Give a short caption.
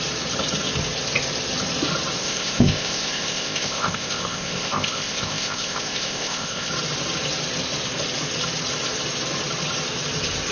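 Kitchen faucet running steadily into a stainless steel sink.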